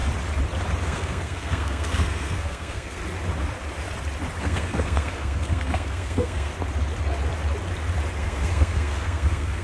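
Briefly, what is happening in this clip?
Wind buffeting the microphone over the wash of small sea waves against shoreline rocks.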